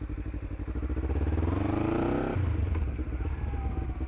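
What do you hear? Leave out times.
Kawasaki Ninja 300's parallel-twin engine running at low revs.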